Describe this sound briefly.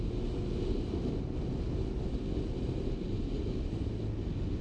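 Wind buffeting the microphone of a helmet-mounted camera while riding a Honda CB600F Hornet, with the bike's inline-four engine underneath.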